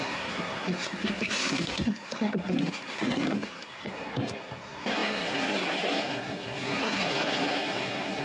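Irregular knocks, clicks and rustles of a fish being put into a plastic cooler. From about five seconds in, a steady wash of small waves lapping at the water's edge.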